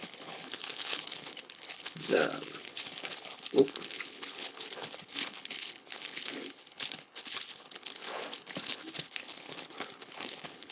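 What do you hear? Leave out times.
Crinkly plastic toy packaging being handled and pulled open, a dense run of crackles for most of the stretch.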